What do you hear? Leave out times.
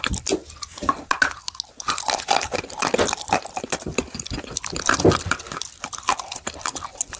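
Close-miked crunching and chewing of dry Turkestan clay chunks coated in wet clay paste: a long run of sharp, irregular crunches broken by short pauses.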